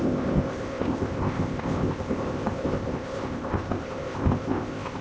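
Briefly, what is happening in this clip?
A small motorboat's engine running steadily under way, with a steady whine over a rush of wind on the microphone.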